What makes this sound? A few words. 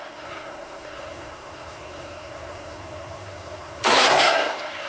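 rifle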